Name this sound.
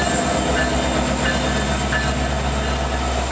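freight train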